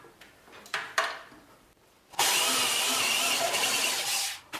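Handheld electric drill running for about two seconds, boring a pilot hole into wood; it starts abruptly a little past halfway and winds down near the end. A few light knocks of tools being handled come before it.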